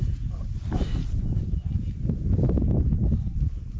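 Wind buffeting the microphone in a loud, uneven rumble, with rustling and handling noise as a caught trout is unhooked on the grass.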